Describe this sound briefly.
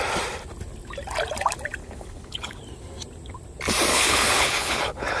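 A person wading into a river, the water sloshing and splashing around the legs.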